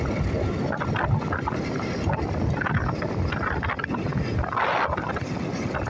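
Motorcycle being ridden along a rough road: engine running steadily under heavy wind rush on the microphone, with a brief louder hiss about four and a half seconds in.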